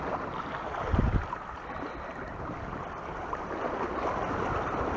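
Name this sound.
wind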